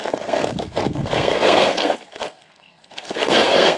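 Dry vegetation crunching and crackling as it is pushed through and flattened, in two bursts with a short quiet gap between them.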